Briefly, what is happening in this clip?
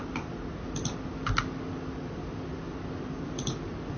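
Scattered clicks of a computer mouse and keyboard, one or a few at a time with pauses between, over a faint steady hum.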